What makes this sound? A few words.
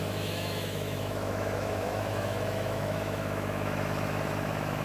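tractor engine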